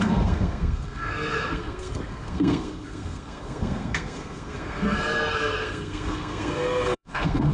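Young dairy calves mooing at milk-feeding time: a short call and then a longer one a few seconds later. A sharp knock about two and a half seconds in.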